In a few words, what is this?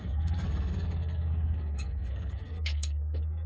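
car engine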